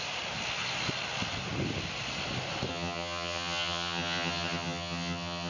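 Bombardier Dash 8 Q400 turboprop's engines and propellers running at low taxi power as it turns onto the runway, a steady hum with a high whine above it. Wind buffets the microphone.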